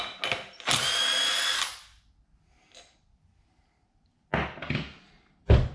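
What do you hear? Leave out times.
Cordless power tool with a socket fitted, run in short bursts: a brief whir.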